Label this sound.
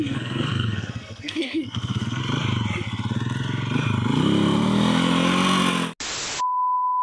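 motorcycle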